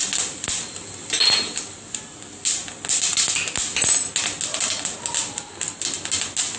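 Mustard and cumin seeds crackling in hot coconut oil: scattered sharp pops and clicks at irregular intervals as the mustard seeds splutter in the tempering. One brief squeak about one and a half seconds in.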